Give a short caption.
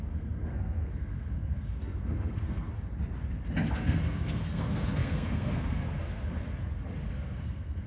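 Freight train of loaded flatcars rolling slowly past, a steady low rumble of wheels on rail.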